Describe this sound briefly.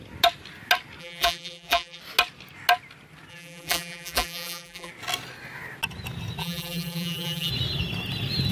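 Hammer striking a steel nail to drive it through a board into the ground.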